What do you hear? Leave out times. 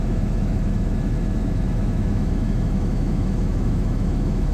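Helicopter in flight, heard from inside the cabin: a loud, steady drone of rotor and engine, with thin, steady whining tones above it.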